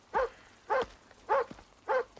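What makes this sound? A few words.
dog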